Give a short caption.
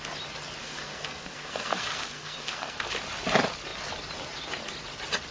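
Przewalski's horses moving about.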